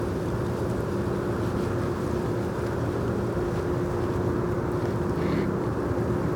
marshland Staten Island
quiet ambience and distant tugboat horn
9 January 2012, 14:34